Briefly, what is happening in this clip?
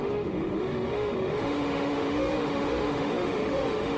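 Dirt late model's V8 racing engine heard from inside the cockpit at racing speed.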